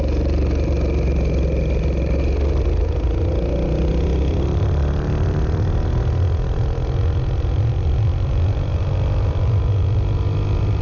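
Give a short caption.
Dirt Bug mini bike's 212cc Hemi single-cylinder engine, governor removed and fitted with a pipe, running at high revs under way.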